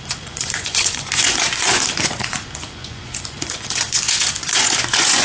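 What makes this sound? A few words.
foil wrapper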